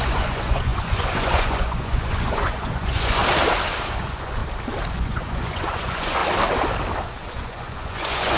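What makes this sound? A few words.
waves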